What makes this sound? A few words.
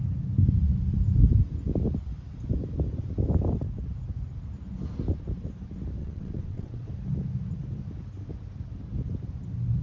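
arrow impact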